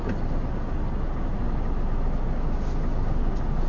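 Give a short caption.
Semi-truck's diesel engine running steadily as the truck is manoeuvred to couple a semitrailer.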